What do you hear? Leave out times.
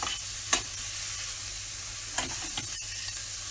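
Mixed vegetables sautéing in olive oil in a stainless-steel pan: a steady sizzle, with irregular clinks and scrapes as the stirring utensil strikes the pan.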